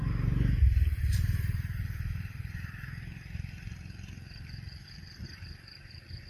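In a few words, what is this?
vehicle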